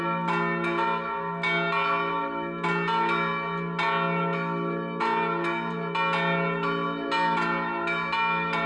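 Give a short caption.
Three bronze church bells cast in 1988 by the Felczyński foundry, tuned to F, B-flat and D (about 850, 450 and 250 kg), swinging and ringing together. Their strokes overlap in a steady, unbroken peal, each strike ringing on under the next.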